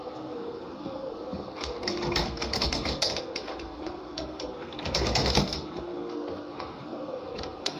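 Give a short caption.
Metal clicking and rattling of a broken door handle's latch mechanism as it is worked by hand with a small tool, in irregular bursts with several louder scraping rattles spread through.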